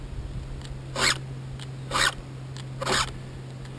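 Round file stroked across the cutter teeth of a Stihl chainsaw's chain, three short file strokes about a second apart, sharpening a chain dulled by cutting dead wood.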